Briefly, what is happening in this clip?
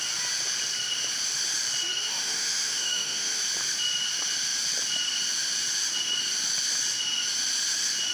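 Chorus of forest cicadas: a steady shrill drone, with one high note pulsing on and off in an even rhythm.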